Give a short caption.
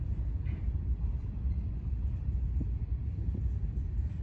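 Covered hopper cars of a freight train rolling past: a steady, loud low rumble of steel wheels on rail.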